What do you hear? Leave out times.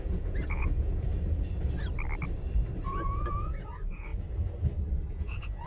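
Steady low rumble of a moving steam train from the Hogwarts Express carriage set's soundtrack.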